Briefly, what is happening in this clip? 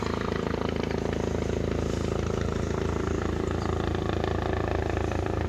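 Airbus EC145 twin-turbine helicopter approaching and descending to land.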